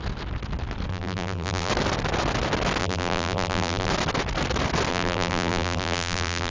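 Car driving along a road: a steady low rumble of engine and tyres with wind buffeting the microphone, getting louder and hissier about a second in.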